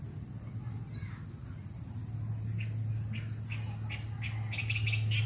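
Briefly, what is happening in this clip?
Small birds chirping in repeated quick runs of notes, over a steady high-pitched hiss.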